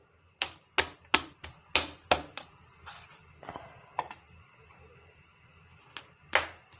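Large kitchen knife chopping roast chicken on a plastic cutting board: a quick run of six sharp chops, about three a second, then a few scattered lighter cuts.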